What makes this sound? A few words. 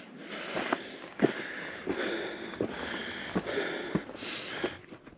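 breathing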